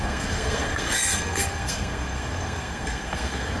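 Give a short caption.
A kitchen knife slicing and scraping serrano chiles on a wooden cutting board to remove the seeds, with a few sharp knife taps on the board.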